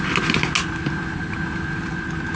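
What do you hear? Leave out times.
Light clicks and rustles of the plastic parts of a toy fairground ride model being handled in gloved hands.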